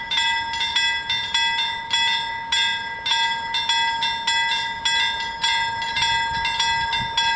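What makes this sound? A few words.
crossing bell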